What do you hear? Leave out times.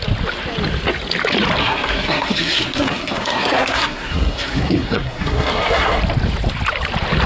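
Double-bladed kayak paddle dipping and splashing into the water, stroke after stroke on alternate sides, with wind rumbling on the microphone.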